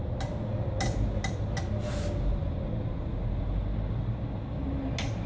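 Sharp clicks and taps of metal feeding tongs against the terrarium's glass front and frame: four quick clicks about half a second in, a short scrape, then one more click near the end, over a steady low rumble.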